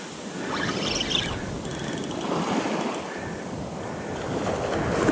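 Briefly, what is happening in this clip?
Ocean surf washing onto the beach.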